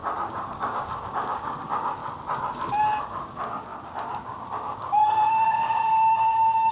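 Wheeltappers steam sound file on the DCC sound decoder of a Bachmann 4MT model steam locomotive, playing through a small sugarcube speaker. There is steady rapid chuffing as the loco runs. A short whistle toot comes about two and a half seconds in, then a long whistle of about three seconds, the loudest sound.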